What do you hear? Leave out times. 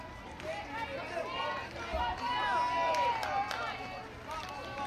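Several high-pitched girls' voices shouting and calling out at once from the field and sidelines, overlapping with no clear words, with a steady low hum underneath.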